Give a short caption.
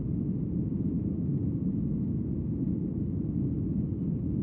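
Steady low roar of a jet airliner's cabin in cruise: engine and airflow noise heard from inside the cabin, even and unchanging throughout.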